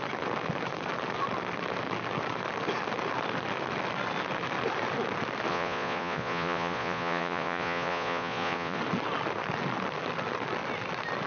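Steady rain pattering, a dense even hiss of countless small drops.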